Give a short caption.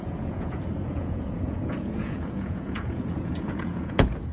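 Candy GCC 590NB condenser tumble dryer running, a low rumble with light knocks from the tumbling load.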